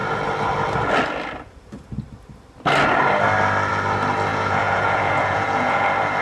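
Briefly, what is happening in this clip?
Electric citrus juicer motor running steadily as an orange half is pressed onto the spinning reamer.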